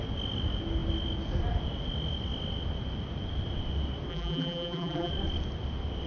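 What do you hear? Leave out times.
Crickets chirping in a steady, high-pitched night chorus, with a low rumble underneath.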